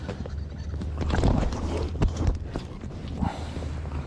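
A small rainbow trout being landed through an ice-fishing hole: scattered knocks and slaps as the line is pulled up by hand and the fish comes onto the ice, over a low steady rumble.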